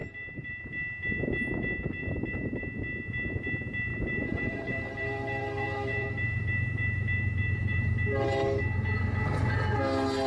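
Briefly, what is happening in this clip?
A BNSF loaded coal train, led by a GE ES44AC locomotive, approaches and sounds its horn in three blasts: a long one, a short one and a long one.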